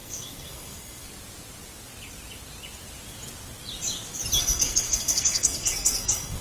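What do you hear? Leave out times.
Outdoor ambience with birds calling and singing.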